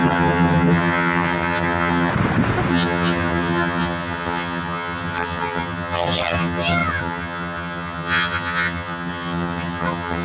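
Plastic sand toys knocking and rattling as a small dog picks them up and drops them into a plastic bucket, with clicks near the end. Between about five and six and a half seconds in come a few short high-pitched calls, the last sliding down in pitch.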